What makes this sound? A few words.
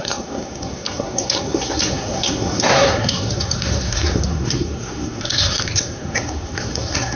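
chewing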